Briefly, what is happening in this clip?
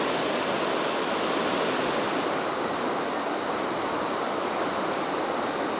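River water rushing over a rocky bed.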